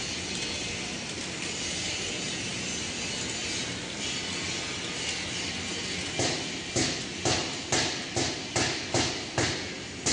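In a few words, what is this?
welding and hammer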